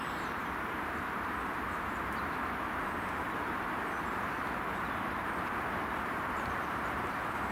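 Steady outdoor hiss of background noise at an even level, with a few faint high chirps.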